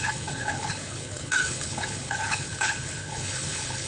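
A spoon stirring and scraping sliced snake gourd around a non-stick frying pan, with a light sizzle as the vegetable dry-fries in spiced oil. One sharper click comes about one and a half seconds in.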